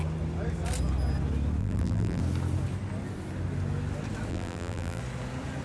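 Low rumble of road traffic that swells briefly about half a second in, under the voices of bystanders, with one sharp click.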